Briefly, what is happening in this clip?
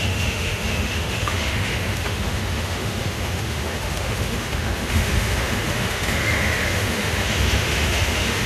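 Heavy rain pouring steadily onto waterlogged ground and leaves, a continuous hiss of water.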